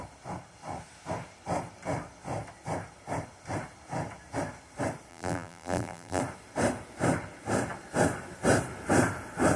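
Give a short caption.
Norfolk and Western 475 steam locomotive working steam, its exhaust chuffing in a steady, even beat that grows steadily louder as the engine approaches.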